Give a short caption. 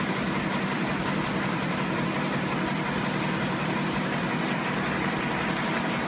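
Pressline Prima web offset printing press running: a loud, unbroken machine din of several steady hums over a dense, fast clatter.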